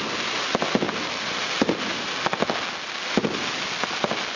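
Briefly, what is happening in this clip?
Professional aerial fireworks display: a dense barrage of shells launching and bursting in rapid, overlapping bangs and pops.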